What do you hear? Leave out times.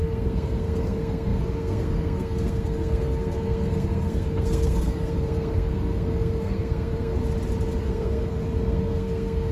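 Cabin noise inside an Airbus A350-1000 airliner: a steady low rumble with one constant whine above it that neither rises nor falls.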